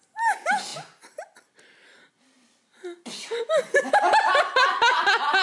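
A few short, high squeaks that rise and fall in pitch, then from about three seconds in a woman laughing hard, with high, wavering squeaky calls mixed into the laughter.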